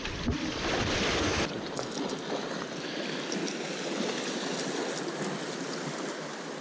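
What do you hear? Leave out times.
Sea surf washing steadily on the shore, with a few gusts of wind rumbling on the microphone.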